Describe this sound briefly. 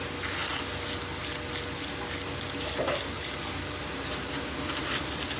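Small wire brush scrubbing the green-corroded copper strands of a wire end soaking in muriatic acid: quick, faint scratching strokes as the corrosion is cleaned off.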